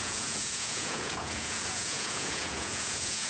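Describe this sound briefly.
Wind buffeting the microphone in gusts over the rush of sea water along a boat under way, with a steady low hum underneath.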